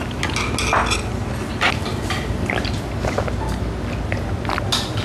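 Close-miked eating sounds: chewing with scattered small clicks of metal chopsticks against a bowl, then drinking from a soda can.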